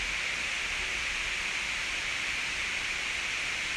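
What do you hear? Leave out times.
Steady outdoor background hiss, strongest in a high band, over a faint low rumble; no distinct sound stands out.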